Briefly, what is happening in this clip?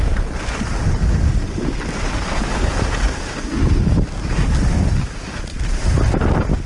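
Wind buffeting the microphone during a fast downhill ski run, over the hiss of skis sliding and carving on snow.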